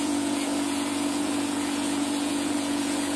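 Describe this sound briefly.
Bench grinder motor running steadily, with a part held against its spinning disc wheel.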